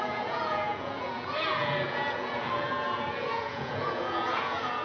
Iris St, Kiryat Ono, Israel - Jewish Leil Seder durnig quarantine April 2020
Jewish Leil Seder durnig quarantine April 2020
מחוז תל אביב, ישראל